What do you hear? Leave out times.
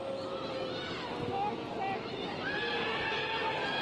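Football stadium ambience: a steady background of crowd noise, with distant shouted voices from across the ground rising and falling throughout.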